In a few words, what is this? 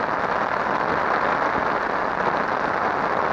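rain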